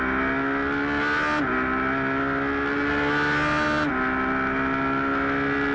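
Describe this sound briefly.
Ferrari 458 GT2's V8 racing engine heard from inside the cockpit, accelerating hard through the gears.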